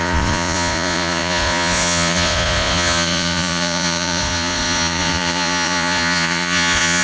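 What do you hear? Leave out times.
Radio-controlled model helicopters flying overhead: a steady high-pitched whine from their motors and rotors that slowly rises and falls in pitch as they manoeuvre.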